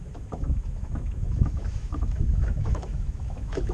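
Water lapping and splashing against the hull of an aluminum john boat moving slowly through the water, with wind buffeting the microphone and a few small knocks and splashes.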